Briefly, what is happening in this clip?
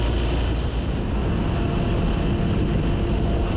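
Steady running noise of a moving vehicle: a heavy low rumble with a faint engine tone that drifts slowly up and down in pitch.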